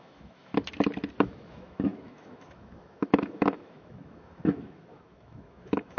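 Distant fireworks: a dozen or so sharp pops and bangs in irregular clusters, each with a short echo.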